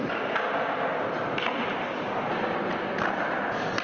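Skateboard wheels rolling on smooth concrete, with several sharp clacks of boards striking the floor; near the end a board is popped for a flip trick.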